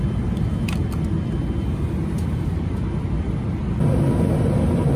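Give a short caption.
Steady in-flight cabin noise of a Boeing 777-300ER at cruise, a dense low rumble of engines and airflow.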